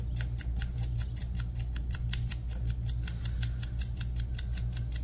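A small chunk of sandpaper is rubbed back and forth by hand on a metal part, taking the finish off the metal. It makes even, rasping scrapes at about six strokes a second. A steady low hum runs underneath.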